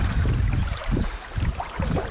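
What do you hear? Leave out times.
Wind buffeting the camera microphone in loud, uneven gusts.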